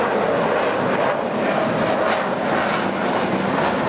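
Military fighter jet flying past at high power: a loud, steady jet roar with a few sharp crackles in it.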